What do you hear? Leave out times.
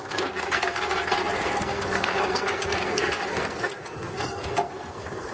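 Farm tractor engine running steadily under load, turning a PTO-driven compost spreader's spinning disc.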